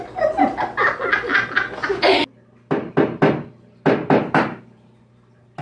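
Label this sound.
laughter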